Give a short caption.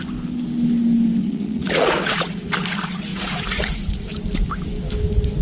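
A hooked fish splashing at the surface and being scooped into a landing net.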